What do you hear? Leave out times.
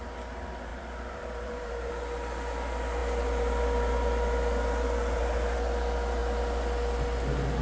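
VW Transporter T6.1 2.0 TDI diesel van idling with its refrigeration unit running.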